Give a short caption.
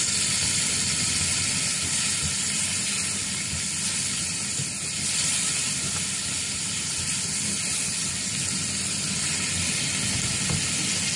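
Thin-sliced beef brisket frying in a nonstick wok and being stirred with a spatula and chopsticks.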